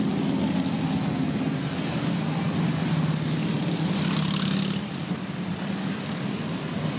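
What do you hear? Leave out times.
A siren sounds first, sweeping rapidly up and down.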